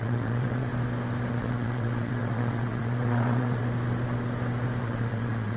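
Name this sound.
RC plane motor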